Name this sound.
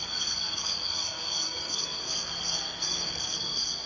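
cricket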